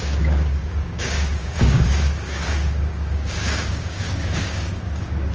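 Soft rustling and shuffling swishes over a low steady hum, with a short dull thump about one and a half seconds in.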